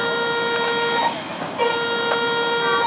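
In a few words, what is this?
train horn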